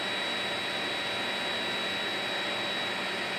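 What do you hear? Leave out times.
Handheld hair dryer running steadily.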